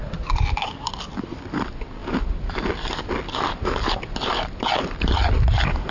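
Dry Raisin Bran flakes, eaten without milk, crunched between the teeth in quick, irregular chews close to the microphone.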